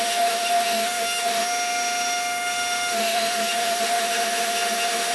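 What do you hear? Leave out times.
Hydraulic forging press running with a steady motor and pump whine while its dies squeeze a hot steel billet to draw it out.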